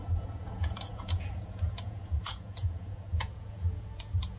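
Sharp plastic clicks and taps from an Anker vertical ergonomic wireless mouse being turned over in the hands, about eight scattered clicks. A faint low pulse about twice a second runs underneath.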